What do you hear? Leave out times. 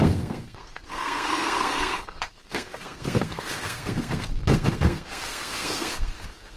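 Gear being handled in a fabric shelter: nylon rustling and scattered knocks and thuds as socks are hung from the roof poles and a sleeping pad and sleeping bag are laid out on a cot.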